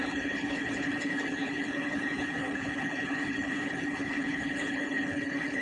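Engine of a river boat running steadily under way: a constant drone with a steady high whine above it.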